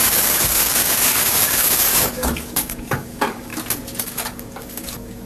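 Bathroom tap running into the sink for about two and a half seconds, then shut off. A string of short, uneven toothbrush strokes follows.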